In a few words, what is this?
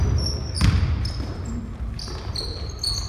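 basketball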